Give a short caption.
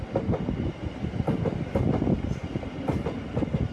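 Electric multiple-unit passenger train passing at speed, its wheels clattering steadily over the junction's rail joints and pointwork.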